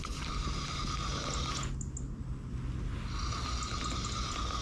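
Fixed-spool reel being wound in to bring in a hooked bream, a steady whir in two spells: one of about two seconds at the start, another from a little past three seconds.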